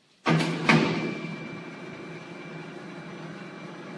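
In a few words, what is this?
machinery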